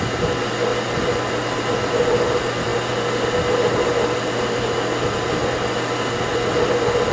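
Milling machine running steadily with a motor hum, its spindle turning a coaxial indicator to centre it on a cylinder bore. A short, louder noise comes near the end.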